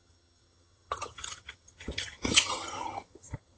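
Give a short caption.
Close-miked mouth sounds of a person eating.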